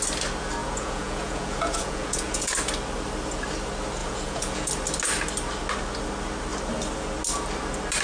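A handful of short, sharp clicks spaced a second or two apart as marinated chicken drumsticks are laid one by one into a cast-iron pot, utensil and meat knocking lightly against the pot, over a steady low hum.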